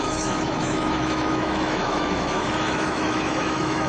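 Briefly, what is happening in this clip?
A freight train of open hopper wagons passing close by at speed: a loud, steady rumble of the wagons and their wheels on the rails.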